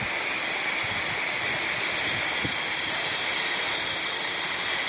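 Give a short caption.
A Deutsche Bahn ICE 3 high-speed electric train running slowly into a station platform, with a steady rolling rush of wheels on rails.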